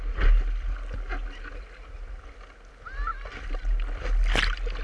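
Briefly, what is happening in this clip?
Whitewater splashing around a surfboard close to the microphone, over a steady low rumble, with two sharp splashes.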